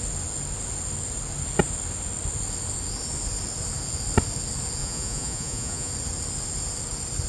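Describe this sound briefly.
Night insect chorus: a steady high-pitched cricket-like trill.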